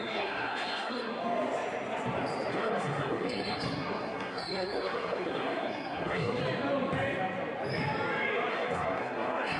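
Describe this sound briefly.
Basketball game on a hardwood gym floor: the ball dribbling, short high sneaker squeaks and players' and spectators' voices echoing in the hall.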